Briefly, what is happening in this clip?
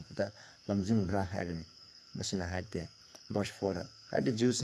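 A man speaking in short phrases with brief pauses, over a steady high-pitched trill that runs on without a break.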